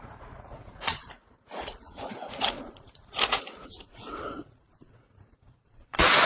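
A few sharp clicks and rustles, then a single loud gunshot from a hunting gun about five and a half seconds in, with a tail that dies away over about a second.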